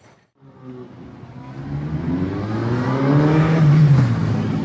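A motor vehicle's engine accelerating past, starting about half a second in, its pitch climbing steadily and growing loud over about three seconds, then dipping as it goes by.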